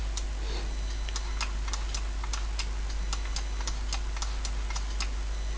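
Irregular sharp clicks of a computer mouse and keyboard, two or three a second, over a steady low hum.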